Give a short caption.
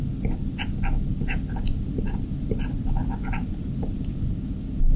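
A drawing stylus tapping on an iPad Pro's glass screen.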